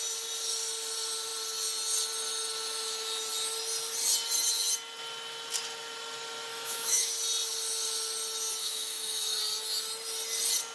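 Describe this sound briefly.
Table saw of a Hitachi combination woodworking machine running with a steady hum while its blade cuts wooden pieces fed through on end. The higher noise of the cut stops briefly between passes, several times over.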